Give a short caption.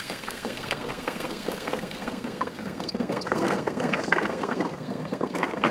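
Bicycles and their towed trailers rolling across a timber bridge deck.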